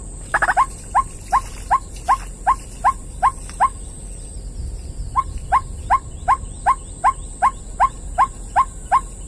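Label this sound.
rail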